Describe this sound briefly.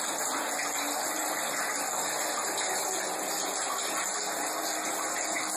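Kitchen hot-water tap running at full flow, water gushing steadily into the sink. The strong pressure comes from a gas water heater whose coil has just been descaled with vinegar.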